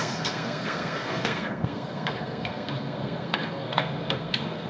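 Metal ladle and spatula clicking and scraping against an aluminium frying pan as chicken pieces are stirred into a ketchup sauce: an irregular run of sharp clicks, several a second. Under them, the steady hiss of the pan cooking over a gas flame.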